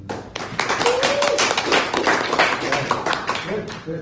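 Brisk hand clapping, about five claps a second, starting shortly after the cello falls silent and running until near the end, with a brief vocal sound about a second in.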